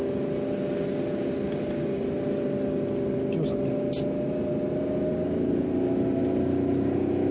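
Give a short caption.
A car's engine running steadily, heard from inside the cabin, its pitch drifting slightly as it drives.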